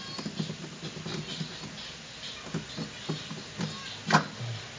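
Irregular small clicks and knocks of a washing machine's clutch parts being worked by hand on the spin shaft, the sharpest near four and a half seconds in.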